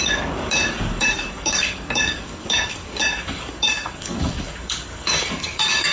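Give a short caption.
Metal spoons and forks clinking and scraping against ceramic plates and bowls during a meal.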